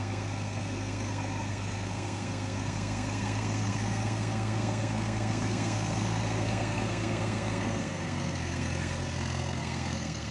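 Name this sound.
engine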